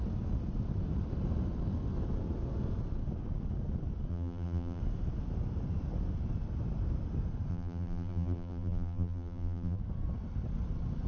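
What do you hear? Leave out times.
Aprilia Tuono 660's parallel-twin engine running while the bike is ridden, under a steady rush of wind noise.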